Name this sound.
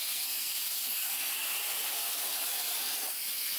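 carpet extractor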